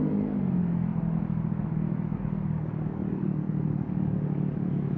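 A running motor hums steadily. Its pitch drops a little under a second in and then holds, over a haze of outdoor background noise.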